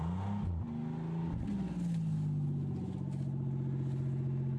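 1990 Oldsmobile Delta 88's 3.8-litre V6 running just after catching on a cold start at −6 °C, unused for months. Its pitch rises and falls a few times in the first two seconds, then it settles into a steady fast idle.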